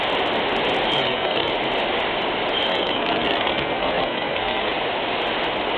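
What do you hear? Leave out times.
An R160 New York City subway train with Siemens propulsion pulling into a station along the platform: loud, steady running noise of its wheels on the rails.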